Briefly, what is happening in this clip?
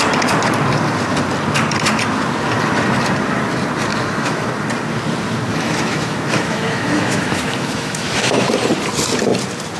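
Light handling sounds of hands pressing dry craft moss onto a model house's eaves: soft rustles and small knocks.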